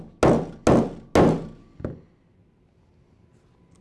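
Hammer striking steel Flexco R2 belt fastener plates on the R2T applicator tool, presetting the plates into the belt end: four sharp blows about two a second, then a lighter tap about two seconds in.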